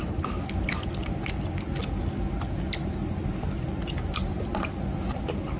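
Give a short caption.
A person chewing food close to the microphone.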